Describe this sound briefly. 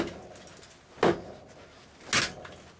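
Sledgehammer blows crushing a vintage metal data transfer switch box lying on carpet.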